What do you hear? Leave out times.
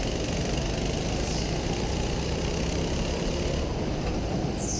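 Go-kart engine running hard, heard from on board the kart as it laps the track.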